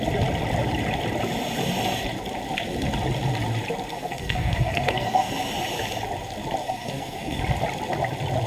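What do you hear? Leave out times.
Underwater sound of a scuba dive: a steady muffled rushing.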